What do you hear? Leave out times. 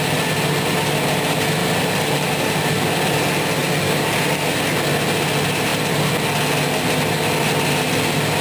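Table saw fitted with a 3/4-inch stacked dado blade set, running steadily while cutting dado grooves across a wooden cabinet panel.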